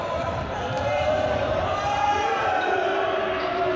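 A group of students calling out and shouting over each other in a large gym hall, with running feet thudding on the hard court floor.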